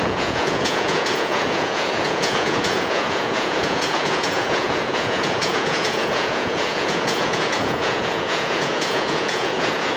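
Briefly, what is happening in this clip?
R160A subway train running into the station, its wheels clicking rapidly over the rail joints under a steady rumble, with brief high wheel squeals.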